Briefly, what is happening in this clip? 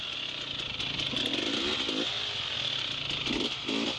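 Enduro motorcycle engine revving up and down over and over as the bike is ridden over rocky ground, with scattered sharp knocks.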